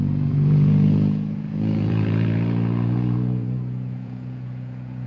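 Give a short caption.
A motor vehicle engine running close by and accelerating.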